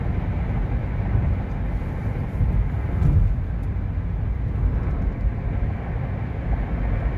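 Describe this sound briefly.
Steady low road and tyre noise with engine hum inside a car's cabin while driving at highway speed.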